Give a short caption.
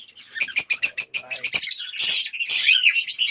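Cockatiels calling in repeated bursts of harsh chattering and squawks, broken by short pauses.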